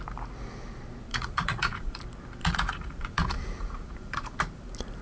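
Computer keyboard being typed on: a run of separate key clicks at an uneven pace, with short pauses between groups of keystrokes.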